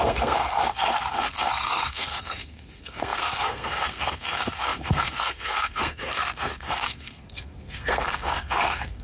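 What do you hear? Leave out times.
Whole coriander seeds crushed and rubbed between the palms over a bowl of gram flour.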